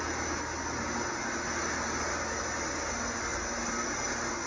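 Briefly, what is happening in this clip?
Loud, steady machine-like roar with a low hum underneath, from the soundtrack of footage shot inside a warehouse packed with trucks, played back over an auditorium's speakers.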